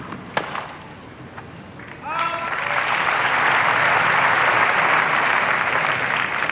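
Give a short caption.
Tennis racket strikes on the ball during a rally.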